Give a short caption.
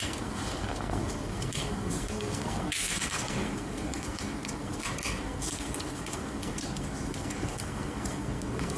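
Cockatiel eating seed from an acrylic feeder: irregular bursts of crisp crunching and clicking as seeds are cracked and husked and the beak knocks about the seed tray.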